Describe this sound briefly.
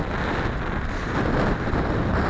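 Strong wind buffeting the microphone: a loud, rough rumble that rises and falls in gusts.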